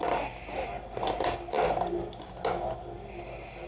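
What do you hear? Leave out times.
Packaging of a gaming mouse being handled and opened: scattered clicks, taps and rustles of cardboard and plastic.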